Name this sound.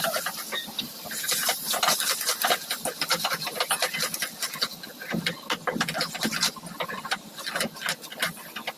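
frying masala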